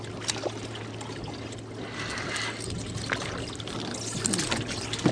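Small choppy waves lapping and splashing against a boat's fibreglass hull, with a steady low hum underneath.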